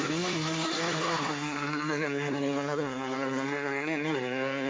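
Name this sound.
dirt bike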